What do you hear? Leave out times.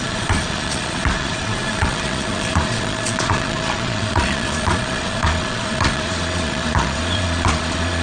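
Basketball being dribbled on a concrete slab.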